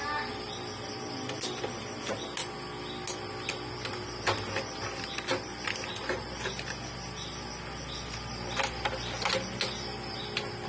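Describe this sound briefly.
Irregular sharp clicks and taps of the plastic ink-tube clips and frame of an opened Epson L3110 inkjet printer as hands handle the tubes and wipe them with a cloth, about a dozen in all.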